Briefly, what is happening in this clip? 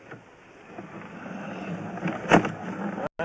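Push-rod cable of a drain inspection camera being hauled back out of the pipe.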